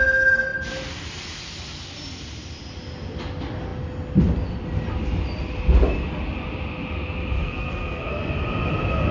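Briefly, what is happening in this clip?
Korail Bundang Line EMU pulling away, its Toshiba IGBT VVVF inverter traction motors whining in several tones that glide upward in pitch as the train accelerates, over a rumble of wheels and running gear that grows steadily louder.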